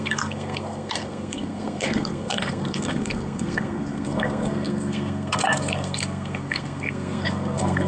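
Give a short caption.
German shepherd mix dog eating raw beef liver and goat milk kefir from a glass bowl: wet, irregular chewing, lapping and mouth smacks, with an occasional sharper click.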